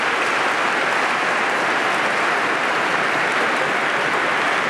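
A congregation applauding in a large church: steady, dense clapping with no let-up.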